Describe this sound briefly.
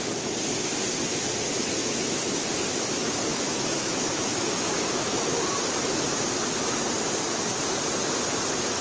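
Waterfall pouring over a rock ledge close to the microphone.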